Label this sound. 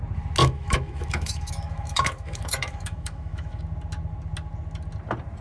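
pickup truck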